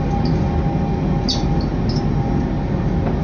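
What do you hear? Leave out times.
Siemens C651 metro train's GTO-VVVF traction motors whining on a slowly falling pitch as the train brakes into the station, over a steady rumble of wheels on the track.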